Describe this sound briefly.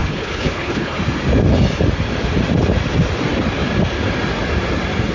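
Freight train of container flat wagons rolling past on the rails: a steady low rumble with frequent irregular wheel knocks and clatter.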